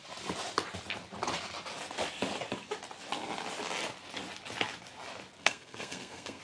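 Large cardboard box being torn and pulled apart by hand: irregular ripping, rustling and knocks of cardboard and packing, with one sharper crack near the end.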